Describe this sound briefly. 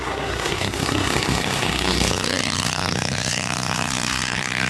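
Vintage racing cars passing one after another on a circuit.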